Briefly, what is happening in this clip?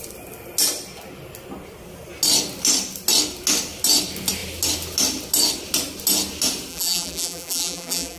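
Metal spoon scraping and clinking against a metal kadhai as peanuts are stirred while they roast in a little oil.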